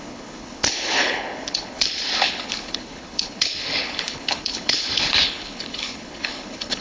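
Four shots from a suppressed Glock 17 9mm pistol, irregularly spaced and each trailed by an echo, with fainter sharp clicks between them.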